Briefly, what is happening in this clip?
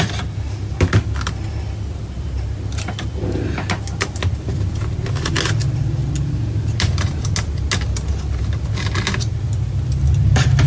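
Irregular small clicks and taps of plastic and metal as an HP EliteBook 840 G3 is taken apart by hand: parts, a spudger and screws knocking against the laptop's chassis.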